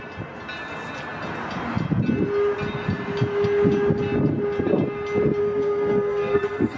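A steam locomotive whistle blowing: a short end of one blast right at the start, then a long, steady blast of about five seconds from about two and a half seconds in. Under the long blast runs a regular beat of a few thumps a second, which fits the locomotive's exhaust chuffing.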